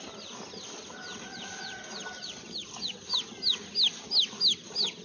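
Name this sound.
milking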